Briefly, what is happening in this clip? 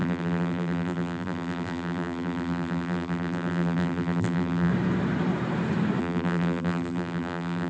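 City route bus heard from inside the cabin.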